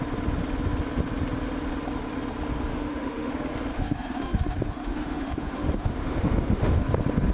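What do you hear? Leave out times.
BMW R1200RT motorcycle's boxer-twin engine running at a steady pace, heard on board while riding a rough dirt track, with the rumble and buffeting of the bumpy ride and wind underneath.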